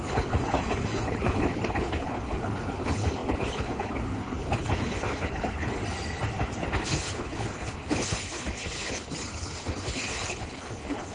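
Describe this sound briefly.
Seibu electric trains passing close by on a curve: a steady rolling rumble with the clickety-clack of wheels over rail joints and some wheel squeal.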